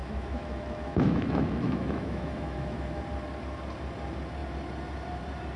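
KiHa 40-series diesel railcar idling at a standstill: a steady low rumble. About a second in, a single sharp burst rings out and fades over about a second.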